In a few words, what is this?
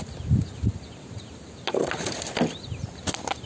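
handling noise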